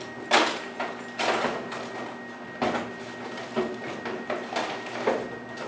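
Rummaging through a toolbox: tools and parts clattering and sliding in about a dozen irregular short bursts, over a faint steady high tone.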